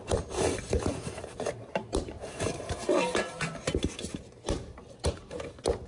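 Screwdriver handle tapping the thin metal reflector dome of a clip-on brooder lamp to dent it: about a dozen sharp knocks, irregularly spaced, roughly half a second to a second apart.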